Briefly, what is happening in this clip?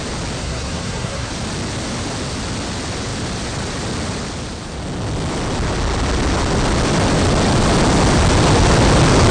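Steady rush of airflow mixed with the model's four gas turbine engines, heard through a camera mounted on the wing of a 1/5-scale Avro Vulcan in flight.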